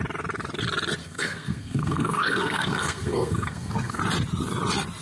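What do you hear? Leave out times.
Dogs growling in play while tugging on a rope toy: a continuous rumbling growl that rises and falls, with scattered small clicks.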